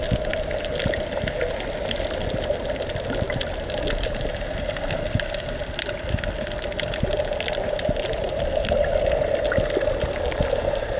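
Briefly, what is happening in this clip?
Underwater water ambience.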